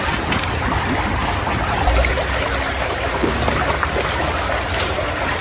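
Wood campfire crackling, with a few sharp pops scattered through a steady background hiss.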